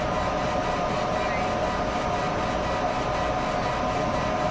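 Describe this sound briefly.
Trotec Speedy 300 laser engraver running a raster photo engraving: a steady mechanical running sound with several fixed whining tones, unchanged throughout.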